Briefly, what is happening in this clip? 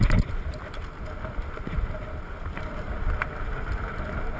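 Surly Krampus mountain bike riding a rough, sandy trail, heard from a camera mounted on the bike: a steady rumble and rattle from the tyres and frame, with wind on the microphone and scattered sharp knocks.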